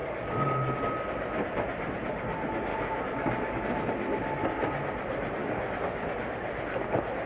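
Narrow-gauge passenger train running along the track, heard from inside an open carriage: a steady rumble and clatter of wheels on rail, with a thin squealing tone coming and going. A sharp clack near the end.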